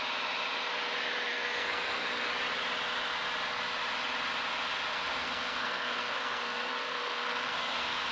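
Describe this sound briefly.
Steady drone of a single-engine light airplane's engine and propeller in flight, heard from inside the cockpit: a constant hum under a thick rush of noise.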